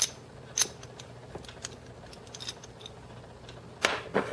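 Small metal clicks and ticks of a Martian Commercial 6.35mm pistol's barrel being twisted and lifted out of the slide, followed near the end by a short, louder scraping rustle.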